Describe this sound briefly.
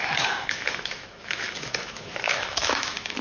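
Foil snack wrapper crinkling and tearing as it is unwrapped by hand, in irregular sharp crackles.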